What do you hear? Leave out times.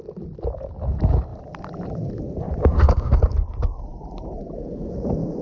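Churning surf heard underwater through an action camera's housing: a muffled rushing and gurgling of turbulent water and bubbles that surges and eases, with a few sharp knocks.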